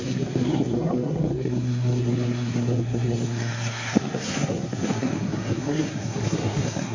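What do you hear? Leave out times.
ATR 72-600 twin-turboprop airliner on its takeoff roll at takeoff power.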